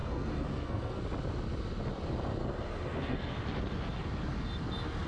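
Steady wind rushing over the microphone from a moving vehicle, with the vehicle's running and road noise underneath.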